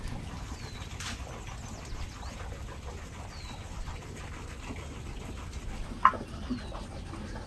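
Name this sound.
cauldron water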